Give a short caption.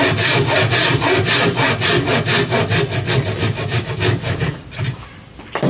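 Hand sawing wood with a traditional Chinese frame saw.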